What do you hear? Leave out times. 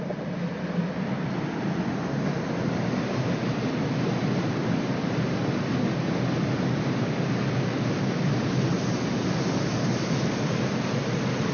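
Freight train of tank wagons behind a class 185 electric locomotive rolling past.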